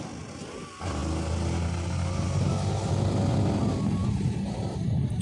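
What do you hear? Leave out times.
Motorcycle running along a road, its engine mixed with wind noise on the microphone.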